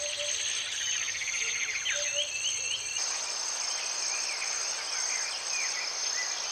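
Wild outdoor ambience: a steady high trilling of insects with scattered short bird chirps over it. The background changes about three seconds in.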